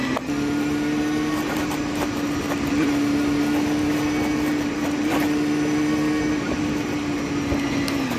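Honda Hornet 250's inline-four engine running at steady cruising revs, with wind and road noise, heard from the rider's seat. Near the end the engine note drops as the bike slows.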